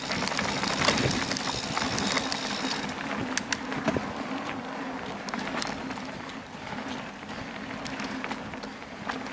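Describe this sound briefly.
Mountain bike rolling fast over a dirt forest trail: tyres on packed earth and roots, with the bike and camera mount clattering over bumps.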